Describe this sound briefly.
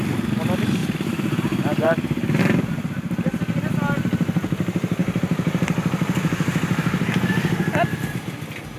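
Motorcycle engine running while riding, a close, rapid, even pulse.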